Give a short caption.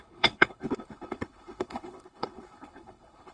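A shaving brush whipping Stirling Executive Man shave soap into lather in a bowl: soft, irregular wet swishing and scratching of bristles, with a few sharp clicks.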